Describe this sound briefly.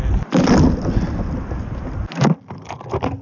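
Wind buffeting the microphone of an FPV quad's onboard action camera in irregular gusts.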